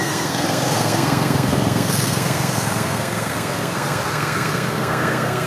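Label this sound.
engine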